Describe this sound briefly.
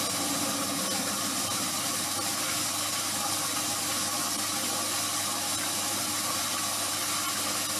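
Zanussi Electrolux 1200 6kg front-loading washing machine running on test, giving a steady, unchanging hiss with a faint low hum underneath.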